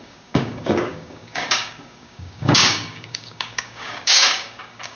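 Hand-handled plastic and metal engine parts and tools being moved and set down: a string of about eight irregular knocks, clunks and short scraping clatters.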